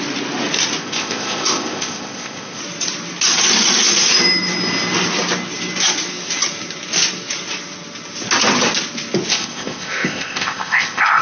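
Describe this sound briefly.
Betting-shop counter sounds as a bet is taken: scattered clicks and knocks from the clerk's cash register.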